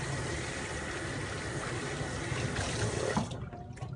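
Kitchen faucet running into a stainless steel sink as hands are washed under the stream; the water shuts off about three and a half seconds in, followed by a few faint knocks.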